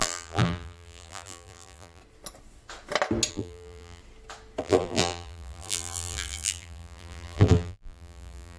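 Clicks, knocks and clatter of a food processor's stainless steel mixing bowl being handled while its blade unit is unlocked and pulled out of the bowl, with a few heavier thumps, the loudest about seven seconds in.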